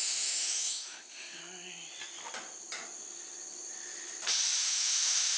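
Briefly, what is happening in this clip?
Plasma cutter on a circle-cutting attachment cutting 304 stainless steel sheet: a loud, steady hiss while the arc is running.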